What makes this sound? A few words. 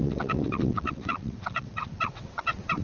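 partridge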